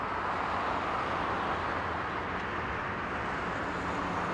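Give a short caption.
Boeing 787-9's Rolls-Royce Trent 1000 turbofans at take-off thrust: a steady jet roar as the airliner rolls, lifts off and climbs away.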